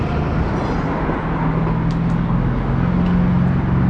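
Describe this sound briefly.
A vintage wooden electric tram pulling away on street rails, its motor giving a low steady hum that shifts pitch in small steps, over street noise.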